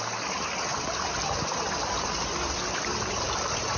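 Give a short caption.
Heavy rain pouring, with rainwater running off the edge of a corrugated roof in steady streams.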